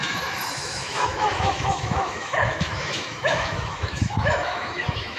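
A dog barking several times, about a second apart.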